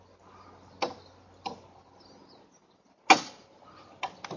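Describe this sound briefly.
A series of sharp, irregular knocks and clanks, about a dozen, from work on a wooden cabin and its trailer.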